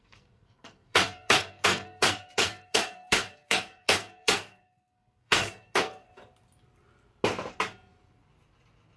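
A hammer driving a wood chisel, chipping leftover material off a clamped part: a quick run of about a dozen sharp blows at roughly four a second, each leaving a brief metallic ring, then after a short pause two more pairs of blows.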